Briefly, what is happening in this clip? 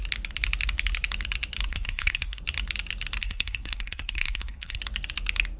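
Continuous typing on a Bolsalice Alice-layout custom mechanical keyboard with lubed Corsa tactile switches, a full aluminium plate and NicePBT Vasilisa PBT keycaps: a dense run of keystroke clacks.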